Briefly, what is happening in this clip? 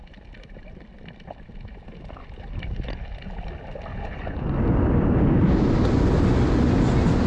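Underwater sound of water moving and gurgling, with scattered sharp clicks.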